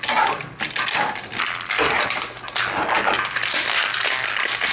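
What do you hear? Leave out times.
Hard plastic parts of a Hello Carbot transforming robot toy clicking and snapping as they are folded by hand from robot into car form.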